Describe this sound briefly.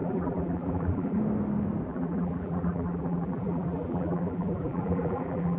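Busy road traffic: cars and trucks passing in a steady stream.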